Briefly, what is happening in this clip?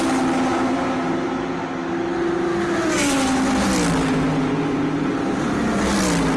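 A stream of GT race cars speeding past one after another, engines at full throttle. Each engine rises in pitch and drops back at every upshift as it pulls through the gears, swelling loud as it passes close and fading as the next one arrives.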